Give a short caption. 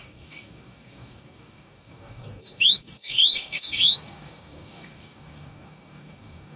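Cinereous tit singing.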